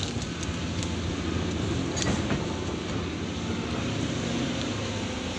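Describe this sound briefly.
Caterpillar 349F excavator's diesel engine running steadily under load while the machine digs out and lifts a large stump.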